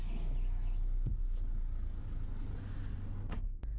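Diesel engine of a BAIC BJ40 idling, a steady low rumble heard from inside the cabin. Two sharp clicks come near the end.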